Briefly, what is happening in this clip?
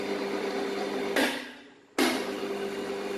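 Electric construction winch (Stronger 200 kg high-speed model, single-phase 2200 W motor driving a reduction gearbox) running under pendant control and winding its steel cable.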